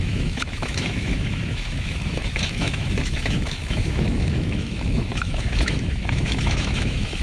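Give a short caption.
Mountain bike riding down rocky, rooty dirt singletrack, heard from a camera mounted on the bike: a steady low rumble of wind buffeting the microphone and knobby tyres rolling over dirt, with frequent sharp clicks and knocks of the bike rattling over rocks and roots.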